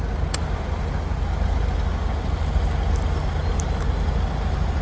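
BR Class 31 diesel locomotive approaching in the distance, its engine a steady low rumble that grows slightly louder.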